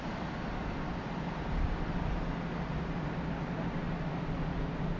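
Engines running steadily at the speedway: a constant low drone under a rushing outdoor noise, with no passing or revving.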